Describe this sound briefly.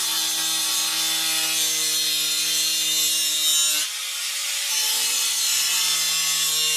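Electric angle grinder with a cut-off wheel cutting into the steel of a pickup truck's door, a steady whine with the hiss of the disc on metal.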